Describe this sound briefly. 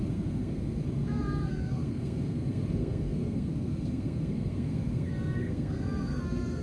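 Steady cabin rumble of a Boeing 737-800 on approach, heard from a window seat over the wing: its CFM56-7B turbofan engines and the airflow over the fuselage.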